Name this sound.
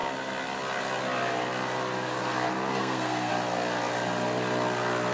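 forage chopper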